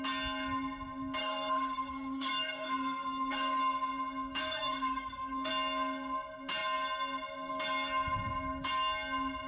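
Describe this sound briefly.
A four-bell church peal in G-flat, swung in the Tyrolean style and ringing all together as the full peal for noon.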